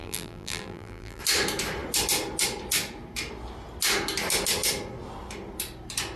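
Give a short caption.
Hand-operated hoist being worked overhead in short spells: quick runs of sharp metallic ratchet clicks, several to a run, with pauses between.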